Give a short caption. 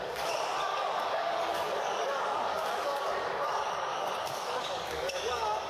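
Busy badminton hall: shuttlecocks struck by rackets on several courts as a stream of sharp clicks, sneaker squeaks on the court floor, and background voices, all echoing in the large hall.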